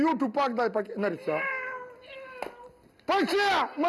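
A man singing a line in a comic, drawn-out voice: quick words, then a held note that slides down, a single click about two and a half seconds in, and a loud wail near the end that rises and falls in pitch.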